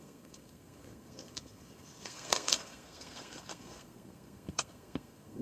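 Metal chopsticks clicking and scraping against a pan of ramen as the noodles and seasoning are stirred, over a low steady background. A few sharp clicks and short rustles; the loudest come about two and a half seconds in.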